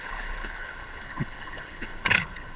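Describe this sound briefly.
Muffled underwater ambience heard through a camera housing: a steady low hiss with faint clicks and bubbling from scuba divers' exhaled air.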